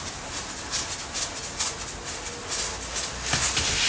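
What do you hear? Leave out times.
A wide paintbrush working a coat onto a linen canvas: many short, irregular swishes of bristles on the linen.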